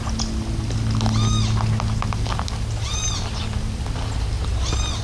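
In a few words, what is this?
animal call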